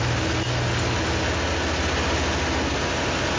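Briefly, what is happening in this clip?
Dodge pickup truck's engine started.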